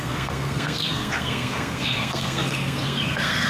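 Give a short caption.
A dead branch rustling and knocking as an Airedale terrier leaps and tugs at it with her teeth.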